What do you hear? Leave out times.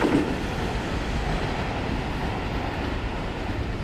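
Seibu 30000 series electric train pulling out and speeding up: its motor whine rises steadily in pitch, and the wheel clicks over the rail joints come quicker and quicker as the cars pass.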